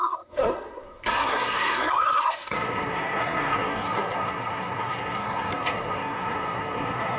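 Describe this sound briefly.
A sheep bleating.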